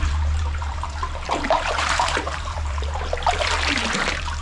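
Hot spring water running and trickling into an open-air bath, a free-flowing (kake-nagashi) hot spring, with two louder splashy swells, about one and a half seconds in and again near the end, over a steady low hum.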